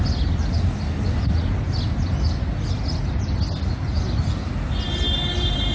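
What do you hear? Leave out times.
Small birds chirping rapidly and repeatedly, with a couple of longer high calls, over a steady low rumble.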